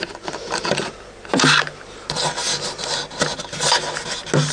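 Camera handling noise: the microphone rubbing and bumping against clothing, heard as a string of short rustles and scrapes with a few sharp knocks, the loudest about one and a half seconds in and near the end.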